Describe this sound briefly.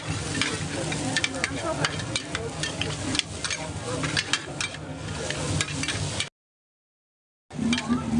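Metal spatulas scraping and clattering on a large flat griddle as noodles are stir-fried, over a steady sizzle of frying.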